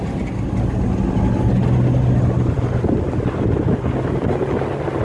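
Car driving on an unpaved dirt road: a steady low engine hum with tyre and road rumble, and wind buffeting the microphone through an open window.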